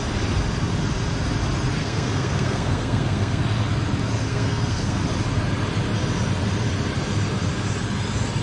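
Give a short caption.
Steady street noise with a low traffic rumble.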